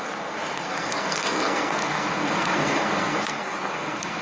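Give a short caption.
Steady faint outdoor background noise.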